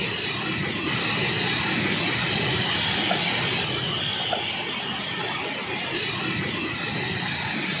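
Water of a small stream rushing steadily over a rocky cascade.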